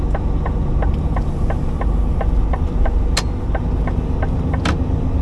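Truck diesel engine running steadily with a low rumble, over a regular light ticking, a little under four ticks a second, that stops about four and a half seconds in. Two sharper clicks come near the middle.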